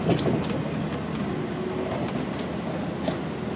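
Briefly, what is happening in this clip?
Inside an airport apron bus on the move: a steady low running noise.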